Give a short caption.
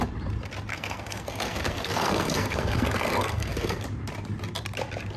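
Small plastic toy kitchenware and play-food pieces clattering against each other as hands rummage through them in a plastic basket: a steady run of light clicks and knocks.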